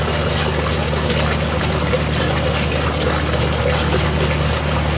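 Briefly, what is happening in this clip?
Water trickling and splashing steadily, over a low steady hum.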